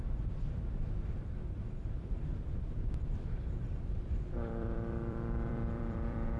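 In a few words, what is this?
ship whistle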